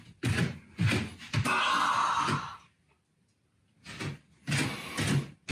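A man breathing loudly and theatrically in short, sharp gasps and puffs, with one longer breath about one and a half seconds in, a pause of about a second, then more quick breaths, like a swimmer coming up for air.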